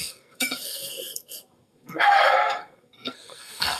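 A person breathing hard through the mouth against the burn of very spicy chili food: a faint hiss of breath, then a louder sharp exhale or gasp about two seconds in.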